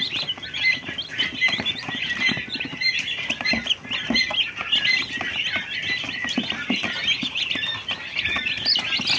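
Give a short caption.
A brood of young chicks peeping continuously, many short high-pitched calls overlapping without a break, with scattered soft taps.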